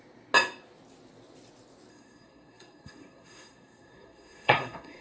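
Kitchen clatter from handling a ceramic salt pot: one sharp clink about half a second in, a few faint ticks, then a louder knock near the end as it is set down on the granite worktop.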